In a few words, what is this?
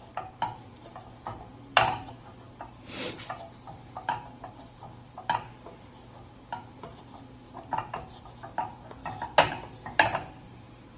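spatula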